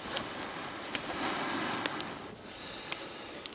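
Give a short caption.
Repeated long breaths blown into a cupped bundle of dry grass tinder, coaxing a char-cloth ember to catch and flame, with a few sharp clicks among the breaths.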